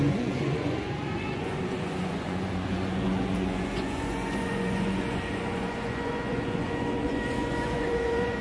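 Steady outdoor rumble of motor traffic, joined about halfway through by a steady high whine.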